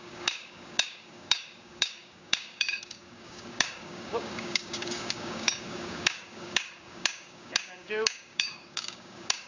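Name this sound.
hammer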